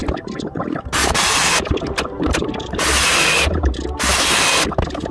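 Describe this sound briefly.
Metal pocket frame and crocheted net of an antique snooker table being worked by hand into the cut-out under the wooden rail: several short bursts of scraping and rubbing, with small knocks between.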